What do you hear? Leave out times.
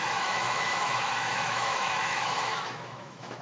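Handheld hot-air blower switched on to warm an iPhone part.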